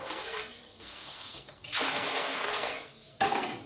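Water splashing and pouring in a tiled washroom water basin, in several bursts, the longest and loudest in the middle and a short one near the end.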